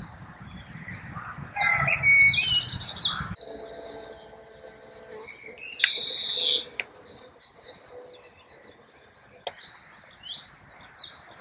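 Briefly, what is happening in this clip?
Songbirds singing, several overlapping series of high chirps and trills following one another throughout.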